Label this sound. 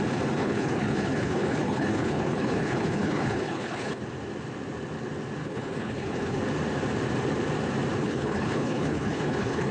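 traffic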